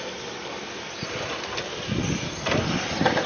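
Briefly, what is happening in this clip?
Electric radio-controlled racing cars running on an asphalt track.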